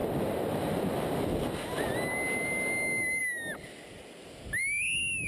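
Wind rushing over the microphone during a bungee jump's freefall, with a woman's two long, high screams: the first starts about two seconds in, the second near the end, beginning higher and settling.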